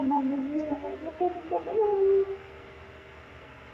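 A person's voice holding one long, drawn-out "I..." for about two and a half seconds, wavering slightly and settling on a steady pitch near the end.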